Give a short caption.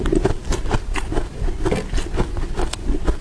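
Powdery freezer frost crunching as it is bitten and chewed.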